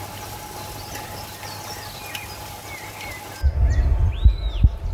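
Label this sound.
ambience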